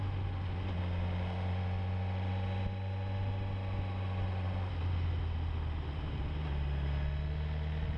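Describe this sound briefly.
Sport motorcycle's engine, heard from the rider's seat, pulling hard through the gears.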